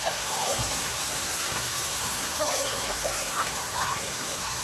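Water pouring steadily from an artificial rock waterfall into a stone basin, an even splashing hiss.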